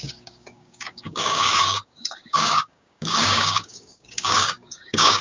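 iCraft tape runner drawn across paper in about five short strokes, laying down adhesive to stick zine pages back to back.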